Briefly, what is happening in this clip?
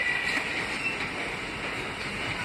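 New York City subway train running on the tracks, with a steady high-pitched wheel squeal and rail noise.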